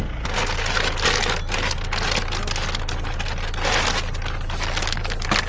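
Rustling and crinkling of plastic bags and camping gear being packed, in irregular bursts over a steady low hum. There is a sharp knock about a quarter of half a second in.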